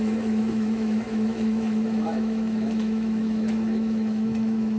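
Drink blender's motor running loud and even at a steady pitch, having just spun up.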